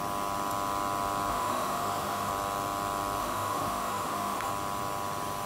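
Mains power transformer of a NAD 7020 receiver buzzing steadily at mains frequency, a rich, even buzz with no change in pitch. The owner puts it down to the transformer vibrating against its loose outer casing, which resonates and makes the buzz worse. A faint click a little past four seconds in.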